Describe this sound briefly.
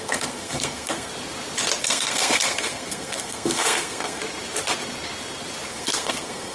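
Rubber bands being stretched and snapped around a bundled damp cotton shirt, with rustling from a plastic zip bag of bands: irregular sharp snaps and clicks, about a dozen.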